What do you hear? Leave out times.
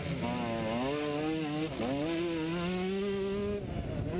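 Yamaha YZ125 two-stroke motocross engine under hard riding, heard close up from on the bike: it revs up, drops off sharply and revs up again many times as the rider shifts and rolls off for corners.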